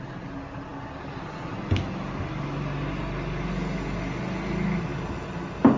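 Two short knocks of kitchenware being handled, a lighter one about two seconds in and a louder, slightly ringing one about five and a half seconds in, over a steady low hum that swells a little in the middle.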